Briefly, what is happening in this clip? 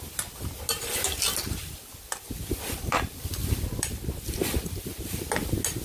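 Large metal spoon stirring curry in a metal pot, knocking and scraping against the pot's sides and bottom in irregular clinks.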